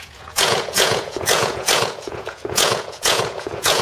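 Rapid handgun shots: four about half a second apart, a short pause, then three more at the same pace.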